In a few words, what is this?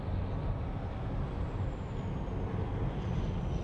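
fire truck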